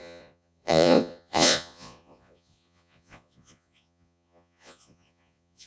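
A woman with a hoarse throat coughing twice in quick succession about a second in, followed by a few faint ticks.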